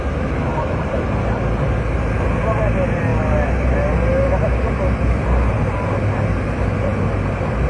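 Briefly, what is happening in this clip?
Steady engine and road drone heard from inside the cabin of a moving passenger van.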